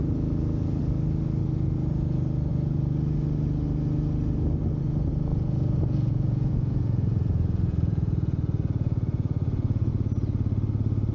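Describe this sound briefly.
Motorcycle engine running steadily under way.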